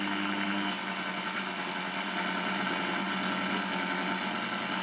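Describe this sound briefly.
Yugdon tube radiogram's loudspeaker giving out steady static hiss with a few steady tones and hum as its tuning knob is turned, with no station coming in clearly. It is louder.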